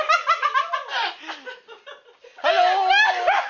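Several women laughing and exclaiming: quick, high-pitched bursts of laughter, then a longer high voice about two and a half seconds in.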